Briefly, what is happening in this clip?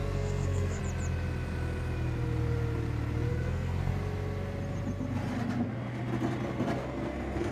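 Kramer Allrad 1245 compact telehandler's diesel engine running and revving up and down as the hydraulic boom lifts and tips a loaded bucket.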